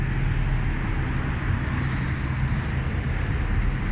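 Electric roller-shutter garage door closing: its motor hums steadily as the slatted curtain rolls down.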